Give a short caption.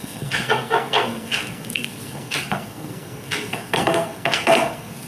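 Indian ringneck parakeet at a mirror: its beak tapping against the glass in irregular, sharp clicks, with short soft calls now and then.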